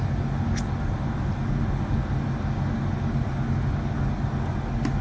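A steady low machine hum with two faint clicks, about a second in and near the end.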